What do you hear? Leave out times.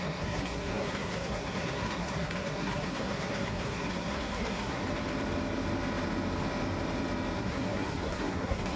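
Steady machinery drone inside a field kitchen, an engine-like hum with several constant tones.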